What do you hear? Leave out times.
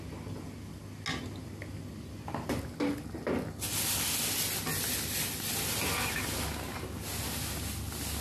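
Metal spatula scraping and knocking irregularly against an aluminium wok while stirring a simmering coconut-milk stew of tempe and green beans.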